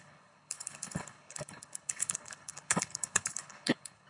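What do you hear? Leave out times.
Typing on a computer keyboard.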